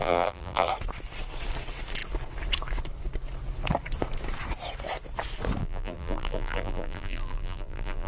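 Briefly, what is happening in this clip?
Close-miked eating: biting and chewing dumplings in a saucy, spicy broth, with many short wet smacks and clicks.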